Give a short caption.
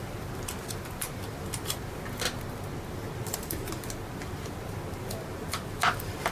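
Scattered light clicks and taps from hands handling a paper cup-noodle cup and its half-peeled paper lid.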